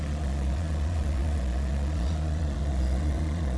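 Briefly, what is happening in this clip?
Peugeot 206's four-cylinder engine idling steadily at about 1,000 rpm, running evenly now that its shorted engine wiring harness has been repaired.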